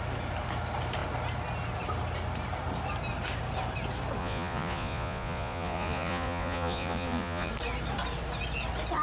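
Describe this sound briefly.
Insects chirring steadily in a high, even drone.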